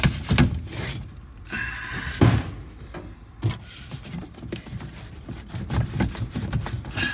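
Rubber intake boot (S-boot) and hoses on a VW bus engine being wiggled by hand to work the boot free: irregular knocks, thunks and rubbing, with one loud knock about two seconds in.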